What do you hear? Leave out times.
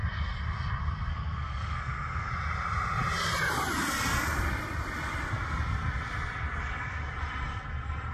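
Radio-controlled model F-15 Eagle jet flying, its engine whine running steadily and swelling on two passes.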